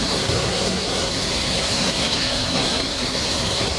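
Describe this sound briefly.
NSW 38 class steam locomotive and its train running along the line: steady rail noise and clickety-clack over the rail joints, with steam hiss.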